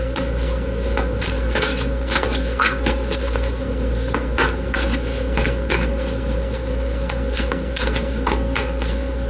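A tarot deck being shuffled by hand: soft, irregular card clicks and slaps throughout, over a steady low hum.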